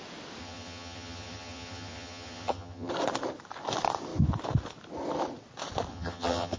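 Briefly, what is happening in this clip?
Footsteps on a forest floor: twigs and dry leaf litter crunching and snapping underfoot in irregular steps.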